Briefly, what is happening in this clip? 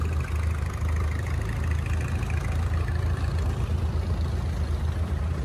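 Engines of several antique farm tractors running at low speed as a column of them drives past.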